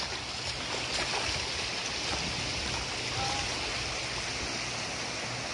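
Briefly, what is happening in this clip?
Small waves breaking and washing steadily over a shallow beach, with water swishing around legs wading through it.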